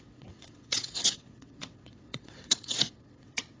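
Trading cards being handled and slid against one another in the hand: a string of short flicks and swishes of cardstock, the longest about a second in and just before three seconds.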